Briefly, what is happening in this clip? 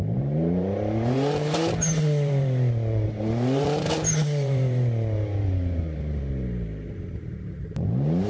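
Mitsubishi Legnum VR-4's 2.5-litre twin-turbo V6 idling.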